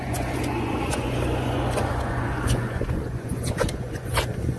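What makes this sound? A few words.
water flow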